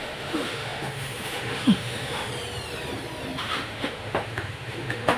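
Wooden shipping crate knocking and scraping as it is lifted and carried, with a cluster of sharp wooden knocks near the end.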